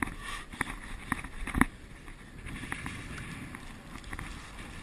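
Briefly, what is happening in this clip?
Metal knocks and rattles from working a Seedburo grain probe at the open roof hatch of a covered hopper railcar full of corn.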